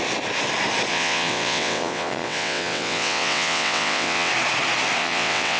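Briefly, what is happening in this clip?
ATR42-600's twin Pratt & Whitney PW127 turboprop engines running at taxi power: a steady turbine whine over an even propeller drone.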